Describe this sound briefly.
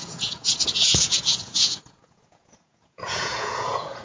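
Rustling and knocks of a phone being handled in a small boat.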